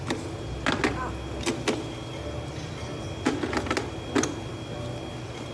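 Hands handling small plastic items in and around a plastic cooler box: a scattering of about ten short, sharp clicks and knocks, in two clusters, over a steady low hum.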